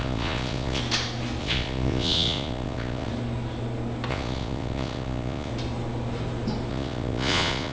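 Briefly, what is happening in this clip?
Indistinct voices over a steady low hum, with a few short clicks and knocks scattered through.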